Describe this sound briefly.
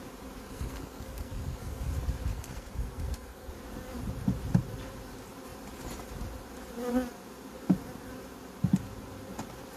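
Honeybees buzzing steadily around an open hive, with several sharp knocks and clicks as wooden hive frames and boxes are handled.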